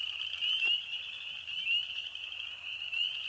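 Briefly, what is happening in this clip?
Dense chorus of frogs calling: countless short, high-pitched peeping calls overlapping without pause, over a weaker, lower chattering layer.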